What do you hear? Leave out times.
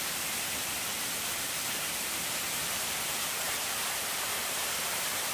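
Steady rush of a small forest stream cascading over rocks.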